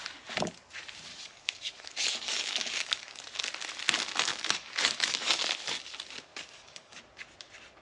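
Close handling noise: crinkling and rustling, busiest in the middle seconds and thinning toward the end, with a couple of sharper knocks in the first second.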